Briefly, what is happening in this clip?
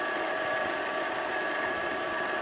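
Wood lathe running at steady speed, a constant motor hum with a steady high whine, while a bolly gum pen blank spins on it during Micro-Mesh smoothing.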